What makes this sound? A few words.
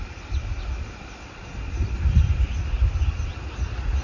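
wind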